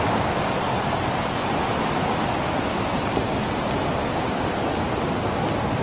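Wood campfire burning: a steady rushing noise with a few faint, sharp crackles.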